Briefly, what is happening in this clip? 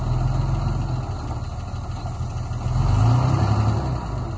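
Mini bulldozer's diesel engine working hard, revving up and easing off again and again as it pushes soil, with a few sharp knocks along the way.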